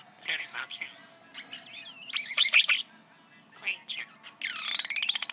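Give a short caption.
European starling singing: a quick jumble of whistles, clicks and rattles.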